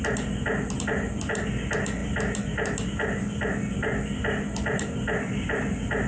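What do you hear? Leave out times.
MRI scanner running a sequence.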